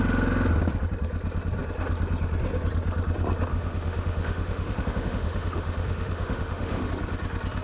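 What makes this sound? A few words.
motorcycle engine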